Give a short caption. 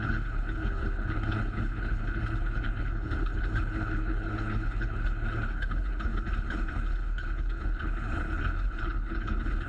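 Holden Torana open-sedan race car's engine heard from inside the cabin, running hard under racing load, its note shifting a couple of times with the throttle.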